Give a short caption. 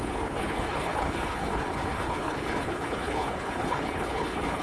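Honda Super Cub 50 (AA01, carburettor) with its 49cc air-cooled four-stroke single running steadily under way at low speed.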